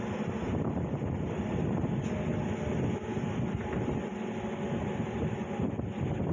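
A train running at speed, heard from on board: a steady, loud rumble and rattle of the carriage on the rails.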